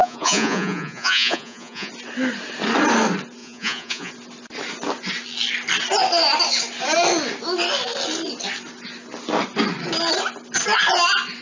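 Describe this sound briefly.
A baby laughing hard in repeated bursts of giggles and belly laughs, set off by a small dog darting around.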